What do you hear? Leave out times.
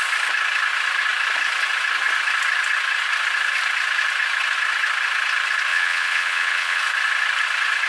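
Steady high-pitched drone of insects calling in the bush, unchanging throughout.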